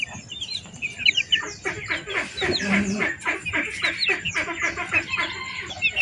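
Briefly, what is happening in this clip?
A flock of young chicks peeping, many short high cheeps overlapping without a break.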